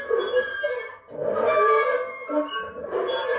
Plaza Simon Bolivar, Valparaíso, Chile - playground swings, contact mic
swings recorded with a stereo contact microphone attached to the metal structure
Región de Valparaíso, Chile, 30 November, ~18:00